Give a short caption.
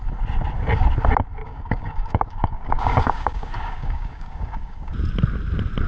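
Mountain bike riding fast down a rough, wet trail, heard from on the bike: a constant irregular clatter of knocks and rattles from the bike over stones and roots, over a low rumble from the tyres and wind.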